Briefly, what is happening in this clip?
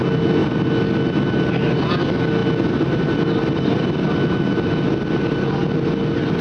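Steady cabin noise inside a Boeing 737 airliner in flight: a constant rush of jet engine and airflow noise.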